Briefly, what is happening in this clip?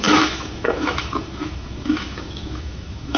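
A person chewing crunchy snack chips, with faint, irregular crunches and clicks as each bite is broken down.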